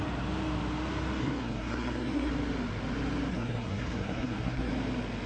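Case TV450 compact track loader's diesel engine working hard as it pushes dirt, its pitch sagging briefly a couple of times under load and recovering. The sound cuts off abruptly near the end.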